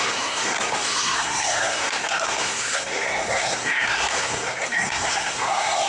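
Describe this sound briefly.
Youth ice hockey play on an outdoor rink: skates scraping the ice and a few sharp clacks of sticks and puck. Voices call out and shout throughout.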